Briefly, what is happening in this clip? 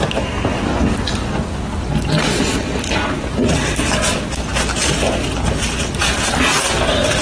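Close-miked eating and handling sounds: fingers tearing apart a crispy fried sushi roll, chewing, and scattered light clicks and taps of plastic food containers and an aluminium soda can.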